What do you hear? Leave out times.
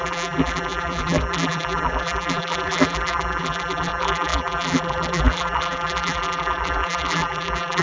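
Mobile crane's diesel engine running steadily while it holds a steel beam, with a few short knocks scattered through.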